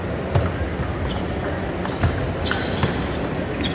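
Table tennis ball knocking off the table and bats in a few irregular sharp clicks, over a steady hall hum.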